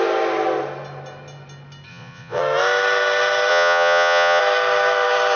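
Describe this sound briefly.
Multi-chime locomotive steam whistles. First Reading 2102's whistle gives four separate blasts.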